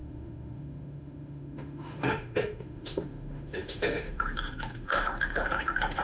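Watercolour brush clinking against a glass water jar as it is rinsed: after a quiet couple of seconds, a few sharp clinks, then a quicker run of clinking and light rattling.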